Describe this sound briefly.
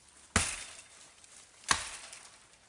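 Axe chopping wood.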